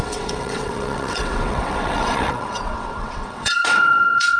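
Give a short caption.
Leaf-spring steel cleaver chopping metal rod on an anvil.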